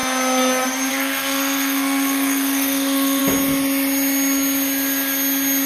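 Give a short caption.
A handheld electric power tool's motor running steadily at constant speed, a loud, even whine.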